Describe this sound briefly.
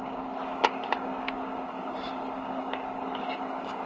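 Electric box fan running with a steady hum.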